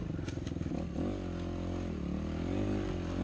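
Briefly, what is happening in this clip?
Yamaha 250F four-stroke single-cylinder dirt bike engine, heard close up from the bike, revving up and down repeatedly as it is ridden through the trail.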